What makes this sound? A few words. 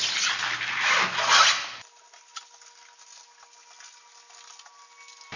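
household items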